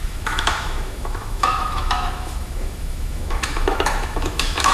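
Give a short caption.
Scattered small metallic clicks and clinks of a hydraulic disc brake caliper, its bolts and an Allen key being handled and fitted against an ebike's rear frame, with a low steady hum underneath.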